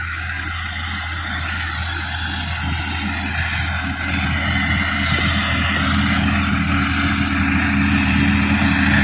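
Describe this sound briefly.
Sonalika DI-50 RX tractor's diesel engine working under load while pulling a rotary tiller through the soil.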